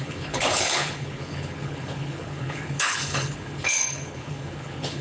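Kitchen clatter of dishes and utensils on a counter: a short scrape about a second in, then two clinks near the three- and four-second marks, the second ringing briefly. A steady low hum runs underneath.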